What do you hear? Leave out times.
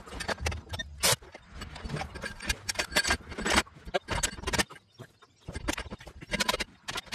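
Irregular clanking and knocking of a pipe wrench and a dead-blow hammer on a square-body Chevy pickup's exhaust pipe, many sharp blows in quick succession as the pipe section is worked loose from its joint.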